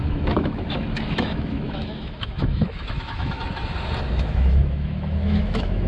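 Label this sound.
boat engine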